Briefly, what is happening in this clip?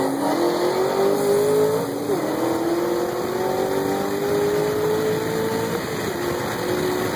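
Supercharged 5.8-litre V8 of a 2013 Shelby GT500 running steadily.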